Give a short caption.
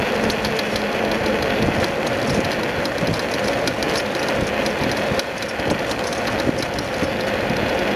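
Bicycle trailer being towed along a road: a steady rolling and rattling noise with a constant hum.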